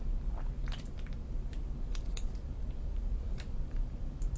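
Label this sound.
food handling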